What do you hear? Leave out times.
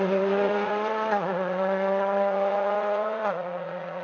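Ford Fiesta rally car approaching and passing close at full throttle.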